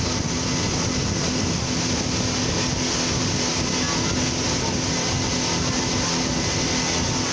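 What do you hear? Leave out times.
Speedboat under way at speed: a steady engine drone with several held tones over the continuous rush of water along the hull.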